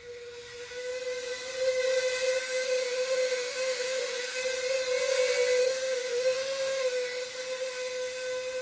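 Tiny micro-quad (whoop) motors and propellers whining at a steady pitch with a hiss. The sound grows louder about a second in, peaks in the middle and then fades, as the small wing flies close and away again.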